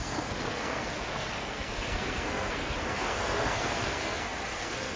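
Sea waves washing in, with wind on the microphone: an even rushing noise that swells towards the middle and eases off again.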